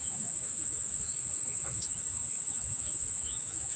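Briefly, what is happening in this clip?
Insects calling in one steady, high-pitched unbroken drone, with a few short bird chirps scattered over it.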